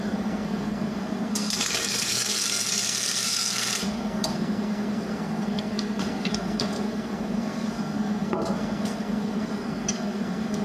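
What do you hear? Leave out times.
Scattered metal clanks and clinks of hand tools and parts against a semi truck's drive-axle wheel hub as its bearing and seal are taken out.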